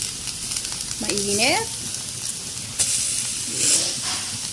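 Whole bukaw-bukaw fish sizzling on a hot ridged grill pan: a steady hiss that grows louder for a moment about two and a half seconds in and again about three and a half seconds in.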